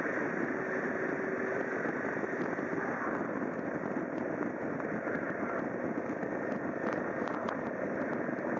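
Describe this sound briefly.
Motorcycle running steadily at road speed, heard from on board: an even mix of engine and wind noise.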